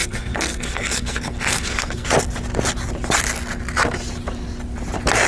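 A sheet of paper being torn by hand in a run of short, uneven rips, with the loudest tear near the end.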